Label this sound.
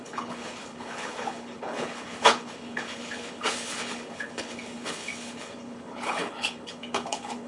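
water tap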